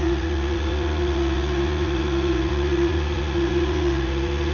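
Skid-steer loader engine running steadily: a low drone with a strong, steady higher hum over it.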